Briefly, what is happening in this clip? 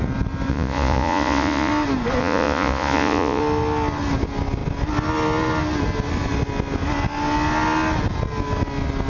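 Suzuki GSX-R 750 inline-four engine pulling hard on the move, its pitch rising and falling with the throttle, with a few quick drops in pitch. Wind noise runs underneath.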